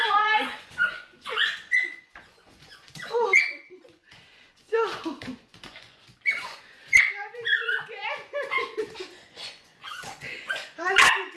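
Small dog giving high-pitched, wavering whining cries over and over, with a few sharp knocks around the middle and near the end.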